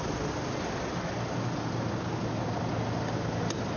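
Steady city street traffic noise with an engine idling close by as a low, even hum. A few faint, sharp clicks come in the last second or so.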